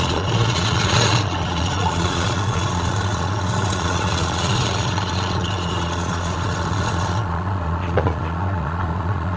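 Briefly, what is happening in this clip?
Wood lathe running with a steady low hum while a hand-held steel turning tool scrapes the spinning palm-wood blank.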